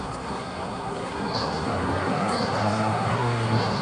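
A small bird chirping, four short calls, over a steady background rumble that grows louder about a second in.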